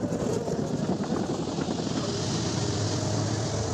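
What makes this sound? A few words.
excavator engine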